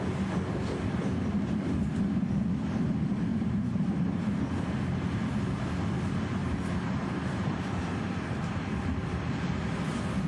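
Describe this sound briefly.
Tram running on its rails, heard from inside the car.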